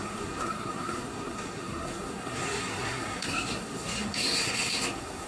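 A dial bore gauge is shifted inside a Triumph Bonneville T140 cylinder bore: a click about three seconds in, then a brief metallic scrape of the gauge against the bore wall a second later, over a steady low workshop hum.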